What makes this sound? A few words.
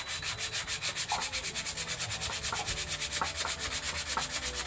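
sandpaper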